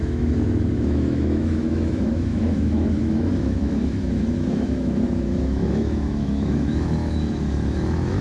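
ATV engine running under load through a muddy rut, its pitch wavering up and down with the throttle and rising near the end.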